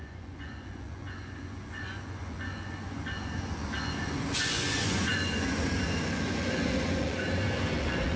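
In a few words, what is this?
passenger train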